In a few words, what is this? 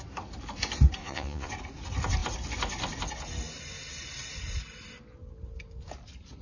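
wire brush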